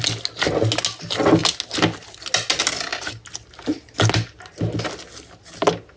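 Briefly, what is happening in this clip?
Thick glossy slime being stretched, folded and pressed by hand, giving off irregular sharp clicks, pops and crackles.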